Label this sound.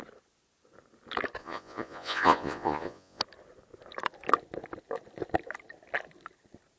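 water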